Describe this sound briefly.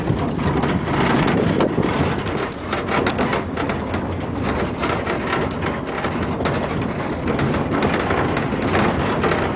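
Pickup truck driving on a rough dirt track, with wind buffeting the microphone in the open truck bed and a continual run of knocks and rattles from the bumpy ride.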